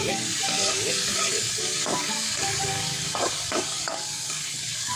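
Tomatoes, onions, garlic and chili sizzling in a wok while a steel spatula stirs and scrapes them, with a few sharp clacks of the spatula on the wok between about two and four seconds in.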